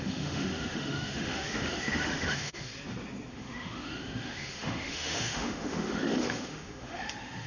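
Arrma Talion EXB RC truck's brushless electric motor and drivetrain whining, rising and falling in pitch several times as the throttle is worked.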